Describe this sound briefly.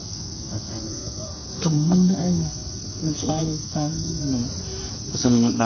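Steady high-pitched drone of an insect chorus, unbroken throughout.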